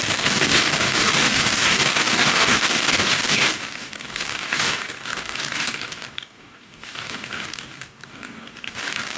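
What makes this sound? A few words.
plastic bag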